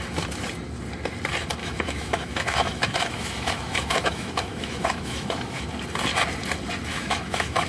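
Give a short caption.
Wooden spoon stirring creamed butter, sugar and egg in a plastic bowl: irregular scraping and knocking strokes against the bowl.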